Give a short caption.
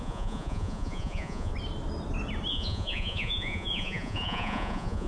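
Birds calling outdoors.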